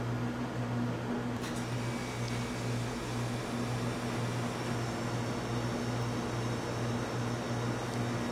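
Steady low hum of an electric fan or cooling unit running, with one faint click about one and a half seconds in.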